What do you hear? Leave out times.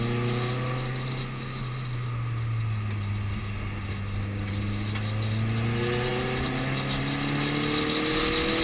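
Subaru Impreza WRX STI's turbocharged flat-four engine heard from inside the cabin on track.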